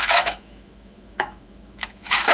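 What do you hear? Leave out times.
Thick, freshly blended apple and carrot juice poured from a blender jug into drinking glasses, in several short separate pours, with light clicks and knocks of glass and jug.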